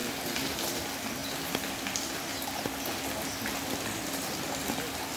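Rain falling, with many small drops pattering and ticking on surfaces over a steady hiss, and a steady low hum underneath that fades out near the end.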